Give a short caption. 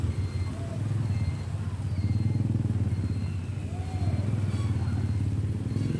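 Motorcycle engines of tricycles (motorcycles with sidecars) running and passing close by, a steady low rumble.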